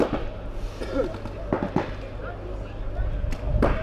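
Paintball markers firing in scattered, irregular pops, about six in four seconds, the loudest near the end, with players' voices calling out in the background.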